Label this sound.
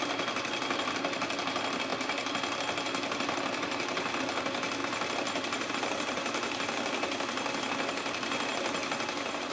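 metal lathe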